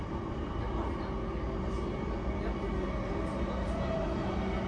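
Running sound inside a JR East E233-1000 series electric train car: a steady rumble of wheels on rail, with steady tones from the Mitsubishi IGBT-VVVF inverter and traction motors.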